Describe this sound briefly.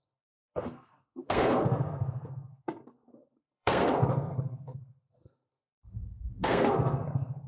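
Tisas 1911A1 Service Special .45 ACP pistol fired slowly through a magazine of cast-lead handloads.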